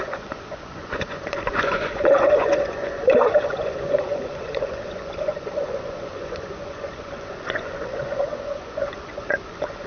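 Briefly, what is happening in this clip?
Underwater ambience as picked up by a camera submerged in the sea.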